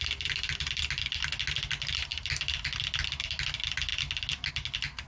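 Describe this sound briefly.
Fast, continuous typing on a Fukuro custom mechanical keyboard with stock Leobog Standard Brown tactile switches, a polycarbonate plate in top mount and GMK keycaps. A few faint clicks come first.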